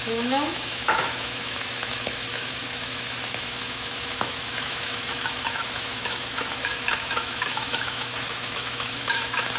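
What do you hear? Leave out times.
Onions and tuna frying in oil in a pan, a steady sizzle, with scattered sharp clicks and scrapes of a utensil against the tin can as the tuna is spooned out.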